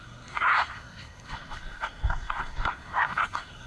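Nokta Makro Simplex metal detector sounding a series of short signal tones as its coil is swept back and forth over a buried target that reads a solid 85, pinpointing it.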